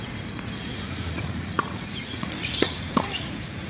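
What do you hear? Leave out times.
Tennis racket striking the ball on repeated backhand strokes.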